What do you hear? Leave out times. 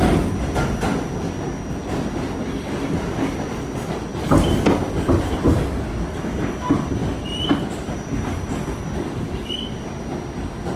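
R46 subway car running between stations: a steady rumble with wheels clacking over rail joints, a few brief wheel squeals and a thin high whine.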